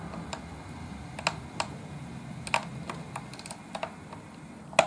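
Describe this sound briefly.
Arnold N-gauge class 627 diesel railcar model running along the track with its sound function switched off, so no engine sound plays.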